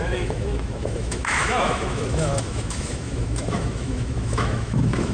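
A few sharp slaps from the sambo wrestlers' bare feet and hands on the mat as they circle and grip-fight, the loudest about a second in and another near the end, among shouting voices in a gym hall.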